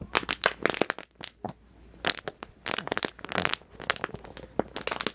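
A dog biting and mauling an air-filled plastic bottle knotted inside a sock, the plastic crackling and crunching in sharp, irregular crackles, with a brief lull about a second in.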